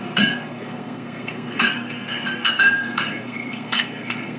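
A yellow Labrador lapping water from the drip tray of a water cooler: irregular sharp clinks against the tray, several close together in the middle, over a low steady hum.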